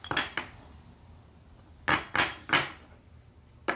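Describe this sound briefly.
Red toy blocks knocking on a wooden tabletop and against each other as they are picked up and set down.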